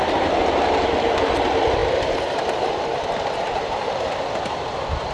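Miniature ride-on train running along its track: a steady rumble of wheels on rail with some clatter, growing slightly quieter towards the end.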